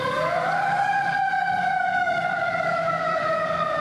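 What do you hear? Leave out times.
Fire engine siren over street traffic noise.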